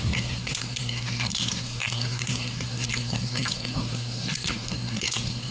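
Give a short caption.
A person chewing mouthfuls of rice and side dishes close to the microphone, with many short, sharp, wet mouth clicks scattered throughout, over a steady low electrical hum.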